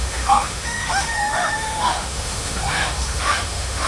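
Waterfowl giving short honking calls, repeated about twice a second in the second half.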